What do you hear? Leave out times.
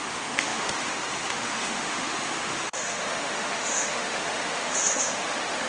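Steady rush of flowing water.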